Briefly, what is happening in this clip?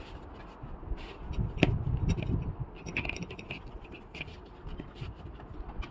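Handling noise of gloved hands working a PVC garden hose joint fitted with wire clips.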